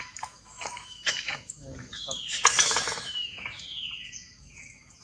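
Animal calls: a string of short, high calls, each falling in pitch, loudest about two and a half seconds in, among scattered light clicks and ticks.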